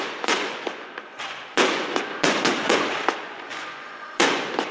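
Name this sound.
fireworks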